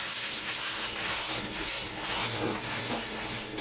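Steady rustling and crinkling as trading cards and torn foil pack wrappers are handled on a table.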